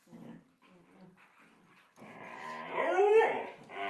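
Two dogs play-fighting: short low growls, then from about two seconds in a husky's loud howl that rises and falls in pitch.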